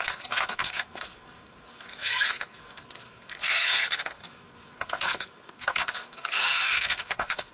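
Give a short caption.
Cordless drill boring pilot holes in the wooden box pieces.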